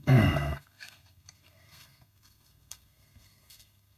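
A brief spoken phrase at the start, then a quiet stretch with a few faint clicks and taps of groove-joint pliers handled against a paper-wrapped plastic toothbrush casing. One sharper click comes about three seconds in.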